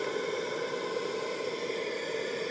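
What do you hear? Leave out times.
Steady hiss of noise with no distinct events.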